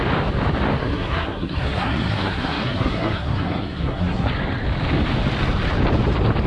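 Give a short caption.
Wind noise buffeting the microphone of a skier moving downhill, a steady rumble, with the hiss of skis sliding and carving over packed snow that swells and fades with the turns.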